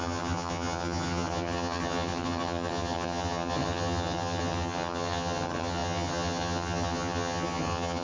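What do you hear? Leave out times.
Kubota DC-105X combine harvester's diesel engine running at a steady, constant speed: an even drone that holds the same pitch and level throughout.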